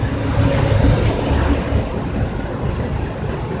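Steady low outdoor rumble with no distinct event.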